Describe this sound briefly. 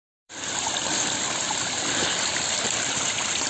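Small mountain stream trickling and running steadily.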